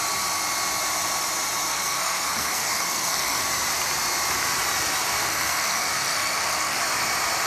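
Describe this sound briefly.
Cordless Dyson stick vacuums running over carpet. The first runs steadily on low power with a high motor whine.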